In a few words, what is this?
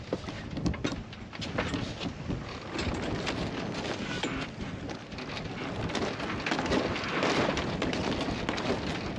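wind and water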